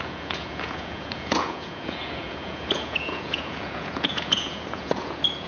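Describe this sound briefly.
Tennis rally on an outdoor hard court: tennis balls struck by rackets and bouncing on the court, heard as sharp pops at irregular intervals over a steady background noise.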